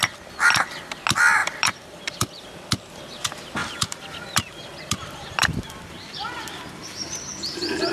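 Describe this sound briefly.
Stone pestle pounding garlic cloves in a stone mortar.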